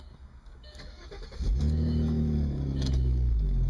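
A 2002 Audi S4's 2.7-litre twin-turbo V6 starting about one and a half seconds in, running briefly at a raised speed and then settling to a steady idle. The engine runs with its number 5 coil pack dead, which the owner says causes no misfire below about 3,000 rpm.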